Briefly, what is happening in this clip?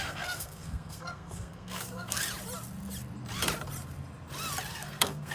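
Traxxas TRX-4 radio-controlled rock crawler's electric motor and geared drivetrain whining at crawling speed as it climbs over boulders, with many clicks and knocks of tyres and chassis on the rocks.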